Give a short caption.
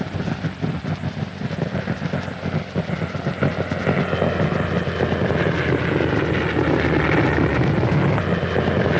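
Spitfire's piston engine on an old film soundtrack, heard through a room loudspeaker as the fighter flies aerobatics.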